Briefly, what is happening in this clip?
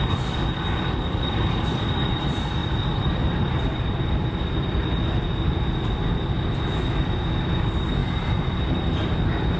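Passenger train running along the track, heard from inside the carriage.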